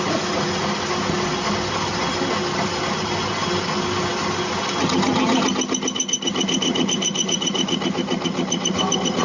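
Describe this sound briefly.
A metal lathe spinning a flat steel plate, its motor and gearing running steadily.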